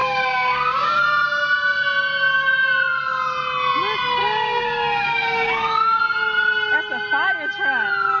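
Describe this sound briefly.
Several emergency-vehicle sirens wailing at once, their pitches rising and falling out of step with one another.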